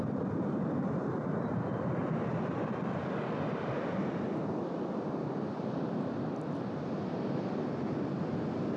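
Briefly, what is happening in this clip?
Ocean surf breaking and washing up the beach.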